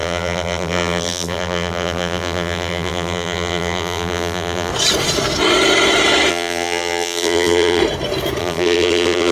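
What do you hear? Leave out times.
Electric RC crawler's motor and gearbox whining in several bursts as it is driven, the pitch rising and falling with throttle.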